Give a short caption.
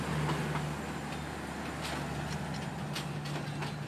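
Passenger train coaches rolling past, their wheels making irregular clicks and clacks over a steady low hum.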